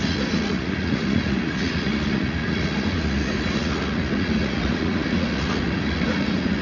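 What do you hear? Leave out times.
Loaded gravel hopper cars of a Union Pacific freight train rolling past at steady speed: a continuous loud rumble of steel wheels on the rails, with faint high steady tones and scattered light clanks over it.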